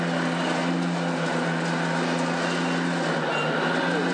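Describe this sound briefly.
Remote-control model vehicle's electric motor and gearing running at a steady pitch with a constant hum and whine, under a rougher mechanical noise.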